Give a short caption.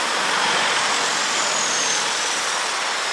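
Road traffic: vehicles passing one after another.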